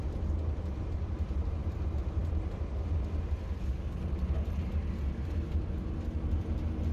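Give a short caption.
Steady low drone of a coach bus's engine and tyre noise, heard from inside the cabin while cruising on a highway.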